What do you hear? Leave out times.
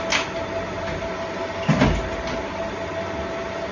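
Fiber laser marking machine running as it marks a stainless steel plate: a steady hum with a thin, steady whine. A few knocks break in.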